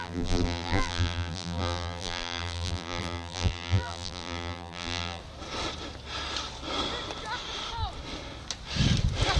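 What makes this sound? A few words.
airsoft gun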